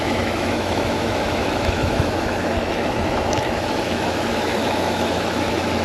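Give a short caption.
A steady rushing noise with a low hum underneath.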